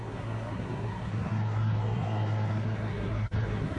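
Steady outdoor street background noise with a low hum, heard over a live broadcast link while the line is open and nobody speaks. The sound cuts out briefly about three and a half seconds in.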